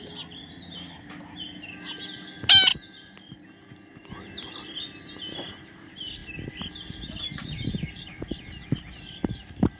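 Parakeets feeding on sunflower heads, chattering with many short high chirps, with one loud harsh squawk about three seconds in. Several sharp clicks come near the end.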